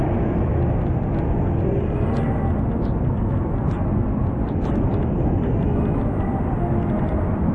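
Wind and rain buffeting a handheld camera's microphone: a steady, loud, deep rushing noise, with scattered small ticks of raindrops striking it.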